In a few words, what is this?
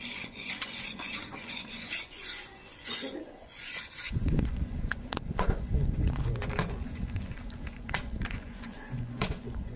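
chopping knife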